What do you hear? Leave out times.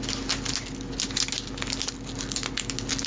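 Clear plastic packaging bags crinkling and crackling in irregular bursts as dice molds sealed inside them are handled and turned over.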